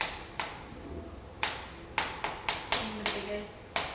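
Chalk tapping and scraping on a chalkboard as symbols and arrows are written: a run of sharp, irregular taps, about nine in all, bunched closer together in the second half.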